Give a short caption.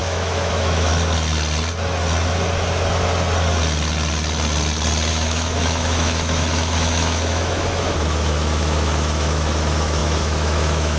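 Mahindra Arjun 555 tractor's diesel engine running hard under load as it tows three tractors chained behind it.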